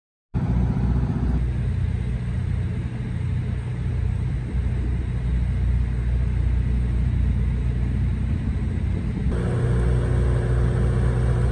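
After a second of silence, a steady low engine rumble from construction-site machinery, which shifts abruptly about nine and a half seconds in and again near the end as the shots change.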